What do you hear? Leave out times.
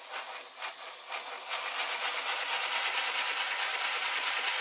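Scratch-built 0-8-4 live-steam garden-railway locomotive hissing steam under a ceramic burner.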